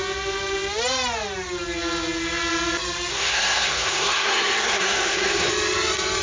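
Emax 250 FPV racing quadcopter's brushless motors and propellers whining in flight close to the ground. The pitch swells up and falls back twice, about half a second in and again around three and a half seconds in, as the throttle is raised and eased.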